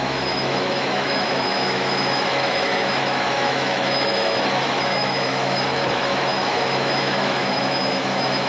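Dyson DC04 upright vacuum cleaner running steadily as it is pushed over carpet, a constant rushing noise with a thin high whine. A sharp knock sounds right at the start, and a lighter one about six seconds in.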